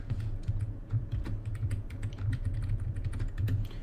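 Computer keyboard typing: a quick, irregular run of keystroke clicks as code is entered in an editor.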